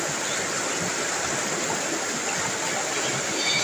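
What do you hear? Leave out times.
River rapids: water rushing steadily over rocks in a continuous even rush.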